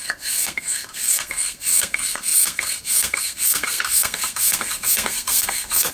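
Silca Tattico mini hand pump being worked in quick, even strokes, each stroke a short rasping hiss of air and piston, about three a second. The tyre is not inflating, as the pumper says just afterwards.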